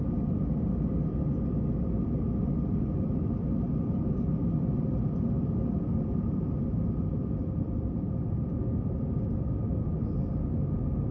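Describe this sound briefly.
Airbus A321-200's jet engines at takeoff thrust, heard from inside the cabin through lift-off and the initial climb. They make a loud, steady rumble with a steady engine hum running through it.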